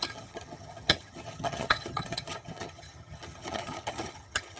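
Scattered light knocks, clinks and scrapes from sweeping up fallen apples and muck with a broom and shovel, the loudest knocks about a second in, near two seconds in, and again near the end.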